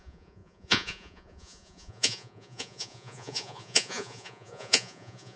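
A kitchen knife chopping a green pepper on the countertop. Sharp, irregular clicks come from the blade striking the surface, about half a dozen cuts, the loudest about half a second in. A low steady hum runs underneath and changes pitch about one and a half seconds in.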